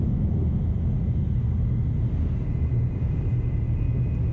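Inside the passenger car of a Nozomi Shinkansen bullet train running at speed: a steady, loud low rumble with a faint high whine running through it.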